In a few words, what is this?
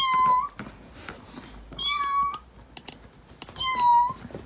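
dog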